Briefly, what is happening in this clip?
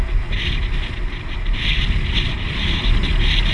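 Wind buffeting the microphone of a camera on a moving bicycle, a steady rumbling rush with road noise under it.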